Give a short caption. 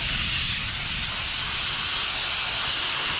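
Abrasive blasting nozzle hissing steadily as it strips rust and paint off a lorry's steel wheel and chassis.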